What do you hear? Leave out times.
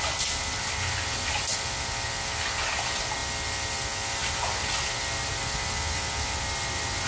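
Water sloshing in a filled sink as a long-haired cat is rinsed in it by hand, with a few short splashes, over a steady electrical hum.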